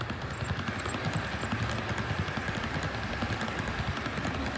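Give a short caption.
HO-gauge model electric train running past close by.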